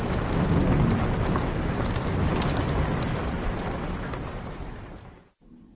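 Rain ambience: a steady hiss of rainfall with scattered pattering drops, fading out gradually over about five seconds.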